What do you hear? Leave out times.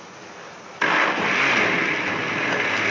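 Miyako electric blender motor running, liquidising raw mango pieces with water.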